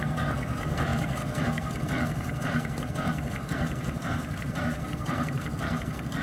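XY-GU-20A box-drawing facial tissue folding machine running: a steady mechanical hum and whine with a regular clatter about twice a second as its folding section cycles.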